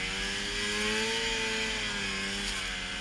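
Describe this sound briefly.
Old Ski-Doo snowmobile engine running under a working throttle.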